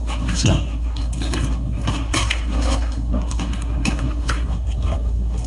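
Metal spoons and forks clinking and scraping against ceramic bowls and plates during a meal, as a run of scattered light clinks about a second apart.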